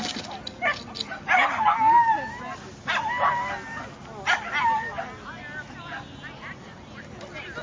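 A dog yipping and barking several times, short high calls that bend up and down in pitch, the loudest about one and a half seconds in and again near three and four and a half seconds in; these are the squealing "pig noises" of an excited dog.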